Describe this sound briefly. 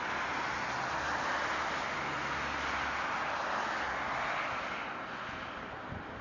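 Airbus A350's twin Rolls-Royce Trent XWB turbofan engines at climb-out after takeoff: a continuous jet roar that swells and eases in slow waves as the airliner passes.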